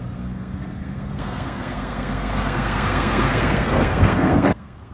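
Road traffic: a vehicle's engine hums steadily, then a heavy truck passes close by, its engine and tyre noise swelling to a peak before cutting off abruptly near the end.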